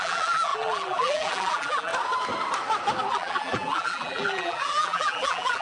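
Several people laughing at once, loud and high-pitched, with short squeals and giggles overlapping.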